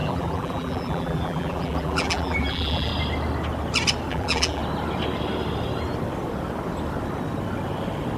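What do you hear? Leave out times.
Small songbirds chirping repeatedly over a steady rushing background noise, with a low hum underneath.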